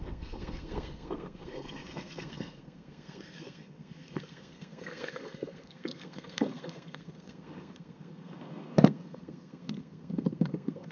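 Water splashing as a hooked largemouth bass thrashes beside a plastic sit-on-top kayak and is landed by hand, with knocks of handling on the hull and wind on the microphone. One sharp knock about nine seconds in is the loudest sound.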